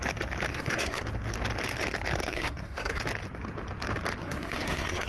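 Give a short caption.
Hands working a wet, sticky carp bait dough of flour, maseca, corn kernels and water: a dense run of small squishing, crackling sounds.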